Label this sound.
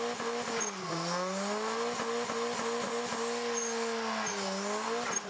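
car burnout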